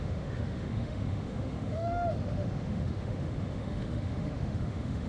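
Wind buffeting the microphone outdoors: a steady low rumble of noise, with one brief short call about one and a half seconds in.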